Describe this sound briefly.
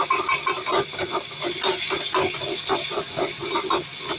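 Beef pieces sizzling in hot oil with browned onions, ginger and garlic in an aluminium pot, while a wooden spoon stirs and scrapes against the pot in quick clicks.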